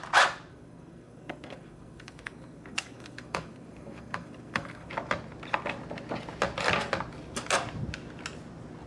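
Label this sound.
toy blaster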